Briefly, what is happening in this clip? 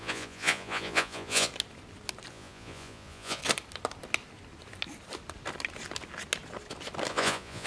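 Newspaper crinkling under a Chihuahua puppy's paws as it walks about on it, in irregular clusters of sharp crackles.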